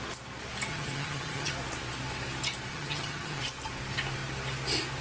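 Wet, smacking eating sounds of someone chewing adobo octopus with an open mouth while his fingers work in the sauce. Sharp wet clicks come every second or so over a steady low hum.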